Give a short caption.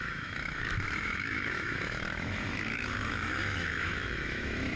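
Honda CRF450 motocross bike's single-cylinder four-stroke engine revving up and down as the bike is ridden round a dirt track.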